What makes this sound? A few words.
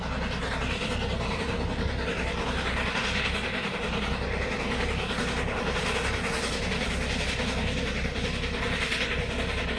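steam train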